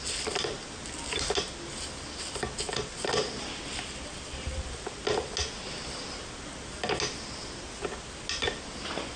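Spatula scraping thick cookie dough off a stand mixer's flat beater, with about a dozen irregular light knocks and clicks as it taps the paddle and the stainless steel bowl. The mixer is not running.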